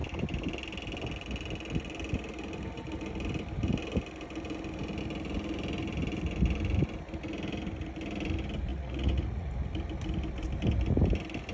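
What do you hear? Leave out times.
Wind buffeting the microphone in uneven gusts, with a faint steady hum underneath.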